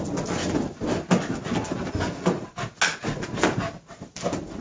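Small dog scrambling and darting about on carpet in wild play, its paws scuffing and thudding in irregular bursts.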